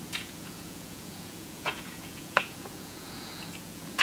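A few sparse soft clicks and crackles of thin plastic display film being handled as a smartphone screen's light guide layer is pulled out by hand.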